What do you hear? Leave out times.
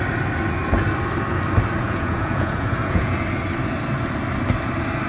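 Vevor 5 kW 12 V diesel air heater running on setting four of five: a steady fan-and-burner rush with a regular light ticking, typical of its fuel dosing pump. A few louder thumps stand out.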